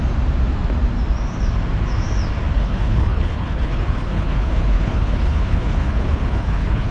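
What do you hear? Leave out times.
Outdoor city ambience.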